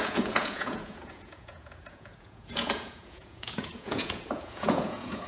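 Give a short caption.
Small metal parts clinking.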